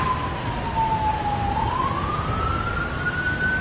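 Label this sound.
siren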